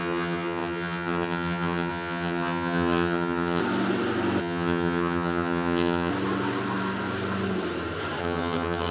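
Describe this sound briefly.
Wood-Mizer MP260 planer/moulder running with no board in it: its motors and cutterheads spin with a steady hum.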